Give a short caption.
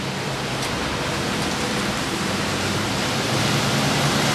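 A train running past on rails.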